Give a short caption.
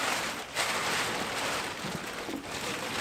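Split firewood logs knocking and clunking as they are pulled from a woodpile and dropped into a jute log bag.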